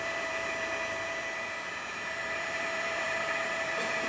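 Ooya radial arm drill's geared spindle head running free at 325 RPM: a steady machine whine made of several held tones. There is a light click near the end.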